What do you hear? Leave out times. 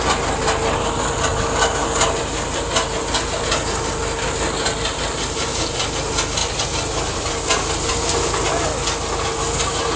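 Tractor engine running steadily under load while pulling a tractor-mounted groundnut digger, with a steady hum and a constant fine rattling from the digger as it lifts the plants and soil.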